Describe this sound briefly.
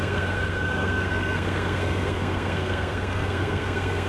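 Claas Lexion 8900 combine harvester running under load while harvesting barley: a steady deep drone of engine and threshing machinery with a thin, steady high whine over it, growing slightly louder as the machine comes closer.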